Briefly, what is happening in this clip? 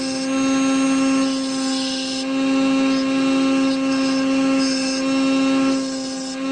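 Bench grinder running with a steady hum while its wheel grinds the metal edges of an aftermarket pulse pickup coil, the grinding noise rising and easing as the part is pressed on and pulled back.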